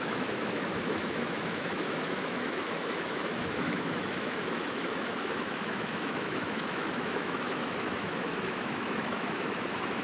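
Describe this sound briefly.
A small stream splashing steadily over rocks, with a little waterfall.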